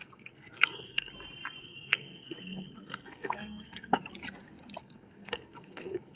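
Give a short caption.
Close-miked chewing and biting of fried chicken and noodles, with wet mouth sounds and many short sharp clicks scattered throughout.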